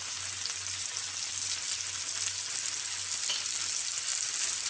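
Marinated bone-in chicken pieces sizzling and crackling steadily as they pan-fry in melted butter and oil on medium flame.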